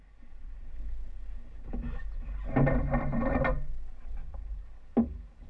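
Steady low rumble of a motorboat under way, with a burst of rustling and knocking about two and a half seconds in and a single sharp knock near the end.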